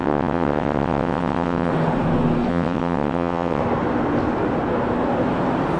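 Rotary floor machine running steadily, its motor humming as the pad scrubs over the carpet.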